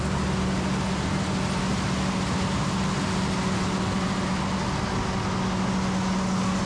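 Heavy diesel farm machinery running steadily: a John Deere 9670 STS combine harvesting corn and unloading into a tractor-drawn grain cart alongside it. A constant low hum with a steady rushing noise over it.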